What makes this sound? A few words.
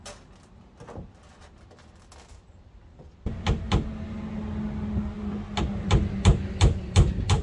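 hammer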